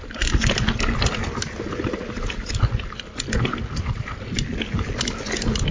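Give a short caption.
Mountain bike riding down a rough dirt trail: tyres crunching over dirt and rocks, with irregular knocks and rattling as the bike hits bumps and drops.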